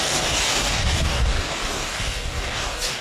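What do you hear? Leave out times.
Dry chicken feed pouring from a 50-pound paper feed bag into a galvanized metal trash can.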